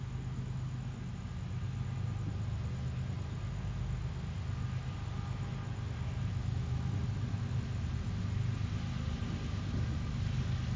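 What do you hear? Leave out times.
Engine running with a steady low hum and rumble, slowly growing louder.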